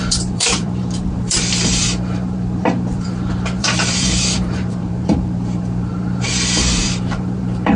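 Steel wood turning knife being stroked back and forth over wet 1500-grit sandpaper on a glass plate: a soft gliding hiss with each stroke, about a second at a time, with a few light clicks. The gliding rather than scraping sound is the sign of the bevel being held flat on the paper.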